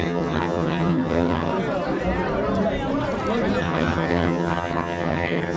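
Crowd chatter: many people talking and calling out over each other at once in a packed room.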